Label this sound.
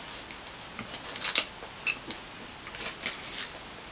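candy wrapper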